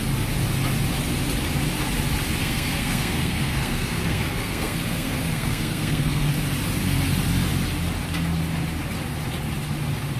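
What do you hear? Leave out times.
Steady roar of a commercial kitchen's gas wok burners and fans, with a low hum.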